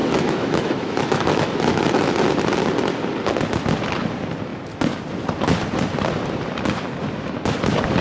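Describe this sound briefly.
Aerial fireworks display.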